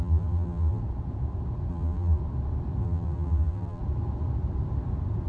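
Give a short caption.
Steady road and engine noise inside a Ford Explorer's cabin at highway speed, a low rumble.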